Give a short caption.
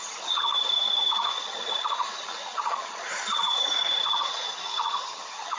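Birds calling.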